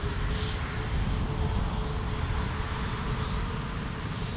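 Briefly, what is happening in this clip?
Airbus A380's Rolls-Royce Trent 972 turbofans running at low thrust as the jet taxis: a steady rumble with a faint steady hum.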